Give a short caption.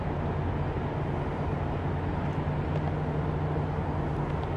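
Steady low drone of the thousand-foot lake freighter Edwin H. Gott's diesel engines as the ship passes, a constant hum over an even outdoor rumble.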